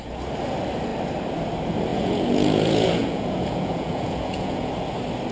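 City street traffic with a steady low rumble; about halfway through, a passing vehicle's engine grows louder and then drops in pitch as it goes by.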